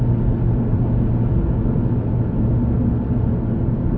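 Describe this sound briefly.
Steady drone of a car's engine and tyres on the road, heard from inside the cabin while driving at a constant speed.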